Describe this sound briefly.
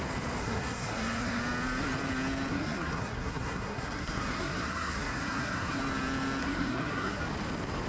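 Racing kart engine at speed, heard onboard.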